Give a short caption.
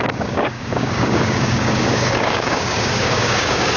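BNSF diesel freight locomotives passing close at speed, their engines giving a steady low drone over the loud rush of the train, with an intermodal trailer train following.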